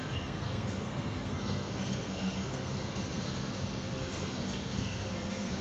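Outdoor city ambience: a steady low hum with short bird chirps scattered through it.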